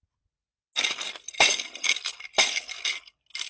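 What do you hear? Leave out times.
Glass containers tumbling down concrete steps, among them a glass jar packed with die-cast toy cars: rapid knocks, glass clinking and breaking, and rattling come in several bursts with dead silent gaps between them.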